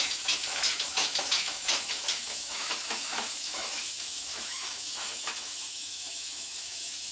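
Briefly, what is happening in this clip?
Sewer inspection camera being pushed down a 4-inch cast iron drain line.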